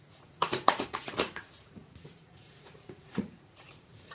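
Deck of tarot cards being shuffled by hand: a quick run of crisp card flutters and clicks lasting about a second, starting about half a second in, then a few faint taps of the cards later on.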